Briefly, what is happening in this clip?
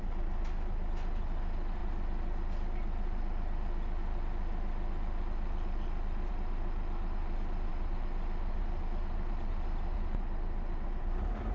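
Scania OmniCity bus's diesel engine heard from inside the passenger saloon: running under way.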